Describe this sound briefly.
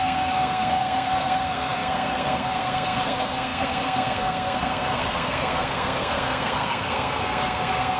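Gleaner S98 combine harvester running steadily while harvesting corn: a constant low rumble with a steady high whine over it.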